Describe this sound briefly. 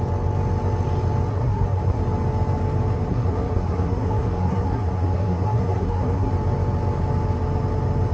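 Tractor engine running steadily, heard from inside the cab.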